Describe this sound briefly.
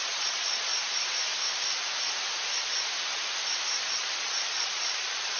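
Steady high-pitched insect chirring, like crickets.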